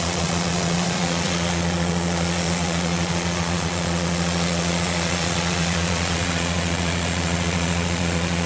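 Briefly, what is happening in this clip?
Sawmill machinery running steadily: a constant engine drone with a wide hiss over it.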